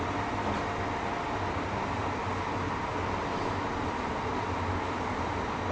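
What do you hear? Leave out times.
JR Hokkaido 733 series electric multiple unit running at a steady speed, heard from inside the car: a steady hum from the traction equipment over the rolling noise of wheels on rail.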